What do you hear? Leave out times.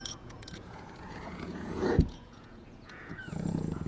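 Metal pastry wheel rolling through a thin sheet of dough on a wooden board: about four short scraping cutting strokes, with runs of fast, light metallic clicking from the wheel.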